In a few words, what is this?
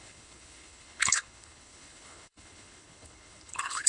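liquid pouring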